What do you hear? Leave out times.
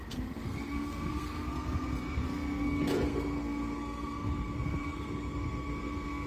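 Diesel engines of a rear-loader garbage truck and a front-end loader running.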